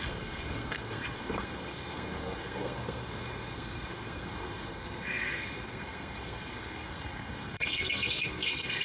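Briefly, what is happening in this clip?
A pan of squid and rice vermicelli frying.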